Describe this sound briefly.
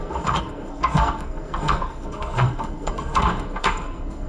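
Metal clicks and knocks as a spring-loaded pop-pin knob is worked into the steel height-adjustment bracket of a gym machine. About a dozen sharp clicks come at irregular intervals.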